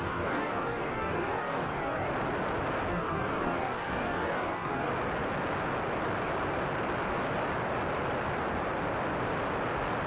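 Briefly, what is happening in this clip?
Steady, loud rushing noise of wind and a paramotor's engine in flight, picked up by a small camera's microphone, unchanging throughout.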